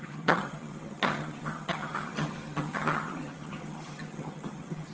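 Table tennis ball in a short rally: sharp clicks of bat hits and table bounces about every half second for the first two seconds, then a few weaker knocks as the point ends.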